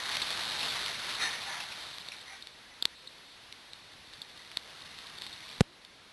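Steady hiss of rain falling on trees and foliage, dropping to a quieter hiss about two and a half seconds in. A few sharp clicks follow, the loudest near the end.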